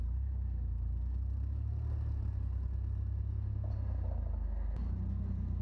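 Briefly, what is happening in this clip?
3rd-generation Toyota 4Runner's engine running steadily while the truck crawls over desert rocks, with a loud, even low drone.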